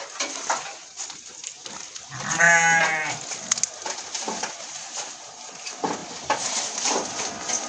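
A dairy goat bleats once, a wavering call of about a second, about two and a half seconds in. Around it are the rustle of hay and scattered light knocks as the goats feed at a metal hay rack.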